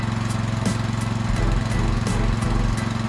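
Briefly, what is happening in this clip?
The small four-stroke petrol engine of a PowerPlus POWXG9100 pressure washer running at a steady pitch on its first test run.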